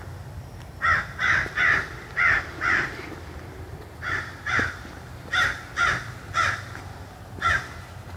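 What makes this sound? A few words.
crow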